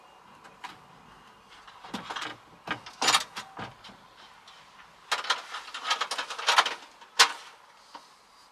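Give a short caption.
Irregular clatter of a gas hob being worked loose and lifted out of a worktop: sharp clicks, knocks and short rattles of metal parts being handled, in bursts with short quiet gaps between them.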